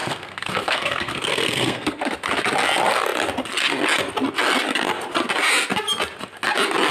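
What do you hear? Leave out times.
Inflated latex twisting balloons squeezed and rubbed by hands: a dense, continuous run of rubbery squeaks and scrapes.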